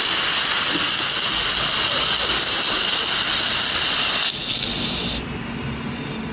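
Steam hissing steadily from a handmade brass V-twin model steam engine, then cutting off abruptly in two steps about four and a half seconds in.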